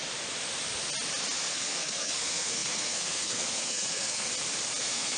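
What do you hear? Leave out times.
Mountain waterfall: water pouring over a rock ledge in several strands and crashing onto the rocks below, a loud steady rush.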